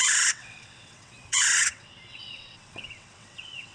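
Red-bellied woodpecker giving two loud trill calls, a little over a second apart, from a phone recording, with faint bird chirps between them.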